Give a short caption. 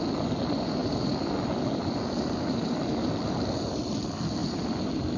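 A small handheld gas torch on a hose extension, burning with a steady rushing hiss as its blue flame browns wet-stained wood.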